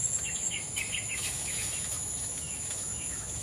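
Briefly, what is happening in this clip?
Steady, high-pitched insect chorus that runs without a break, with scattered snaps and leaf rustles as rambutan clusters are pulled from the tree.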